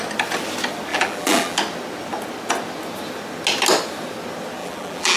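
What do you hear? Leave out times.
Scattered metal clicks and clinks of hand tools and brass fuel fittings being handled and screwed together.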